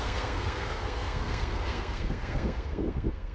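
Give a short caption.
Jet airliner on the runway.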